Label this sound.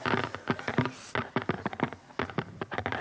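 footsteps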